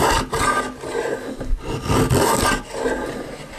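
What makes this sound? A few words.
draw knife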